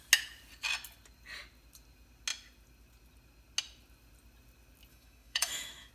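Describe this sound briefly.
Metal spoon clinking and scraping against a china plate as raw chicken breasts are pushed off it into a pot of water: a series of sharp clinks, some with short splashes as pieces drop in.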